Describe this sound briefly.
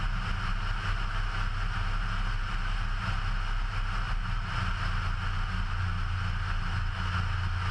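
Ikarus C42 ultralight's 100 hp Rotax 912 four-cylinder engine and propeller running steadily in level cruise flight, a constant low drone with a rushing noise over it.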